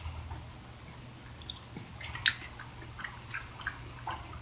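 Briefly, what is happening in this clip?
Wet, sticky chewing and lip-smacking of someone eating barbecue honey chicken wings.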